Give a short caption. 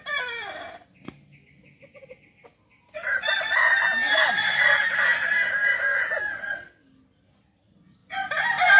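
Kukuak balenggek roosters crowing. This native West Sumatran village chicken breed is known for its long crow that rises and falls through several stages.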